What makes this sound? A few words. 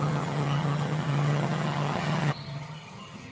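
canary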